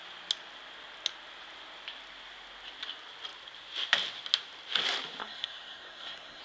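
A few faint, sharp clicks from the handheld camera and infrared thermometer being handled. From about three and a half to five seconds in comes a louder burst of rustling and knocks as the camera is moved about.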